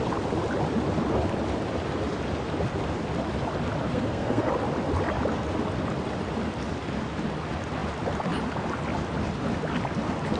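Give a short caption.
Steady churning and water-sloshing noise of commercial front-loading washing machines running, with a low hum underneath.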